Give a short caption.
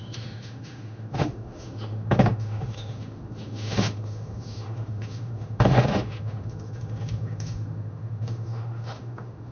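Galah cockatoo moving about on cardboard and tearing at it with its beak: irregular sharp taps, scrapes and rustles, a handful of them louder, over a steady low hum.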